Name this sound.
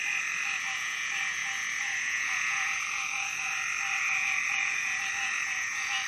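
frog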